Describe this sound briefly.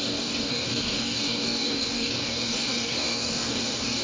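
CNC metal spinning lathe running, its forming roller pressing a spinning metal disc into a cone over a mandrel: a steady machine hum, with a fainter higher tone that slowly rises in pitch as the forming goes on.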